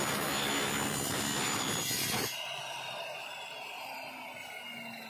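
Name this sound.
miter saw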